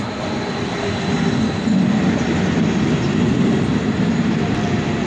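Rhaetian Railway Allegra electric multiple unit hauling Bernina Express coaches, rolling past at close range: a steady rumble of wheels on the rails.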